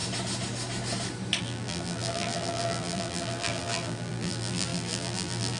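Hand wire brush scrubbing rapidly back and forth on a metal pipe, a steady rasping scrape, stripping loose coating, flakes and rust from the surface before a repair.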